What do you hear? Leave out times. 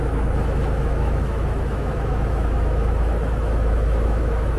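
Engine of a Saen Saep canal express boat running under way: a loud, steady low drone whose note shifts a little now and then.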